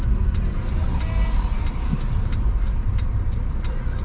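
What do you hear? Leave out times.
Steady low rumble of a car idling while parked, heard from inside the cabin, with faint voices now and then.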